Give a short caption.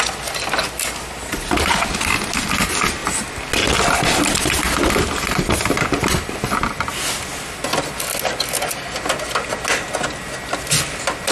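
Irregular plastic and metal clicks, knocks and rattles of SATA drive cables being unplugged and handled inside a desktop computer case.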